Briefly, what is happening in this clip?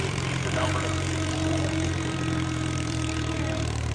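Old farm tractor engine running steadily under load as it pulls a weight-transfer sled at a slow, even pace, with voices in the background.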